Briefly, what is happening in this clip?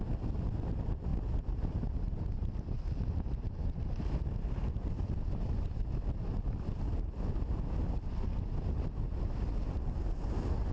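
Steady wind rumble on a GoPro's microphone while skiing down a groomed run at speed.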